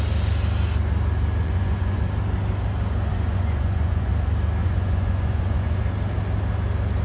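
Diesel engine of a DEMU power car idling with a steady low hum. A hiss at the start cuts off suddenly about a second in.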